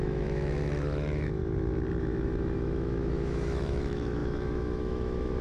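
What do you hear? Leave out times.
Motorcycle engine running at riding speed under wind noise.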